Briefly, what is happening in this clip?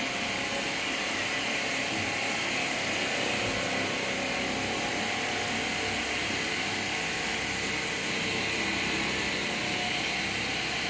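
Marble-cutting saw machinery running steadily, a continuous even noise with no breaks.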